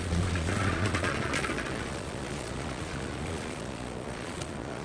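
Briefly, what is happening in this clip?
Quayside ambience: a low steady hum with scattered light clicks, knocks and rustles.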